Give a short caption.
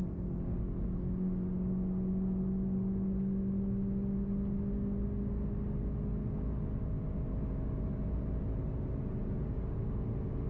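The turbocharged four-cylinder engine of a VW Golf GTI TCR, heard from inside the cabin, pulling hard at full throttle with its pitch climbing steadily.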